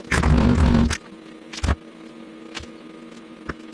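Tool handling on a metal workbench: a brief loud scraping rustle about half a second in, then a sharp knock and a few faint ticks, over a steady low hum.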